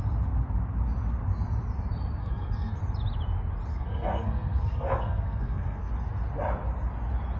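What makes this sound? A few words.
dog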